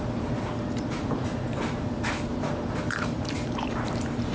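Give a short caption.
Baby chewing finger food with her fingers in her mouth: soft wet smacks and clicks scattered throughout, over a steady low hum.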